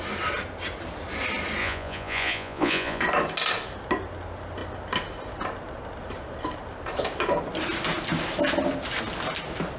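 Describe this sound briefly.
Drawknife shaving a wooden bucket stave.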